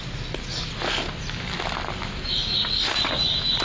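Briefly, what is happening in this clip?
Dry sand-cement powder trickling and pouring through fingers onto a metal plate, with gritty crumbling and soft pats as handfuls are scooped and dropped.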